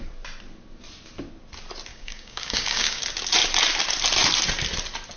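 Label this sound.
card pack wrapper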